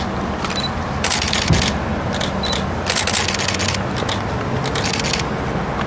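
Camera shutters clicking in three short rapid bursts over a low, steady hum.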